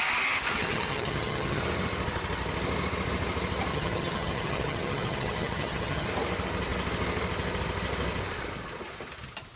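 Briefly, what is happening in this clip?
Zero-turn lawn mower with its starter solenoid bypassed by a bolt across the two main terminals: a few sharp clicks.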